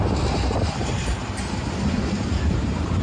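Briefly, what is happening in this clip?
Freight train tank cars rolling past: a steady low rumble of steel wheels on the rails with irregular clunks and rattles.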